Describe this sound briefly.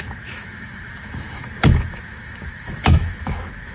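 Plastic door trim panel of a 2022 Subaru Outback being pushed and knocked onto the door by hand, with scattered sharp clicks and knocks as its push-in clips are lined up and seated.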